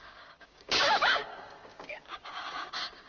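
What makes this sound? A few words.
woman's voice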